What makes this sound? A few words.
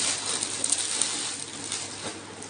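plastic packaging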